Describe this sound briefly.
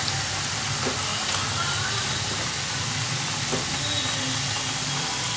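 Potato and onion pakoras deep-frying in hot oil: a steady sizzle, broken by a few sharp clicks and pops as they are stirred. The pakoras are golden and done.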